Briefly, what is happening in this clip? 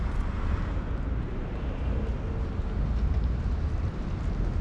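City street traffic: a steady low rumble of passing cars.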